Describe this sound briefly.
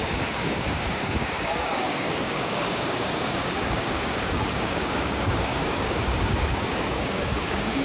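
Steady rushing of a waterfall and river rapids, with occasional low buffeting of wind on the microphone.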